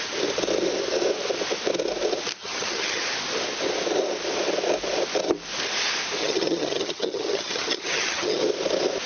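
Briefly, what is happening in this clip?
A knife blade shaving curls down a wooden stick to make a feather stick.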